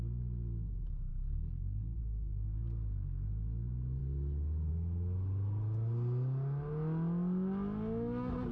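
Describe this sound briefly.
Turbocharged 1.8-litre four-cylinder engine of a Mk2 Golf GTI driving.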